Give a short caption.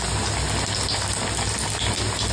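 Spinach pakoras deep-frying in hot oil in a steel pan.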